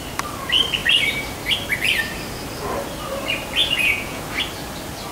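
Red-whiskered bulbuls calling: several short, bright phrases of quick rising and falling notes, with gaps between them.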